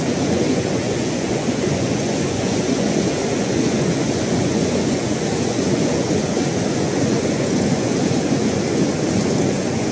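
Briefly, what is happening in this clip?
Steady rush of surf breaking along a sandy beach.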